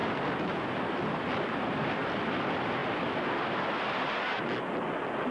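Building implosion: the old bank building collapsing after its explosive charges, a loud, continuous rumble of the structure coming down with no separate blasts.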